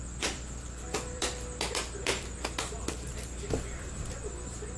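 A quick run of sharp plastic clicks and clacks, about nine in under three seconds, as a shrink-wrapped pack of super thick plastic card top loaders is handled on the table.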